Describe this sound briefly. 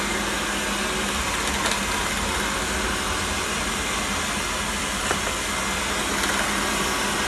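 Xiaomi Mi robot vacuum running.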